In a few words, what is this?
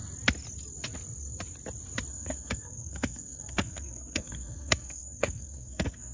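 footsteps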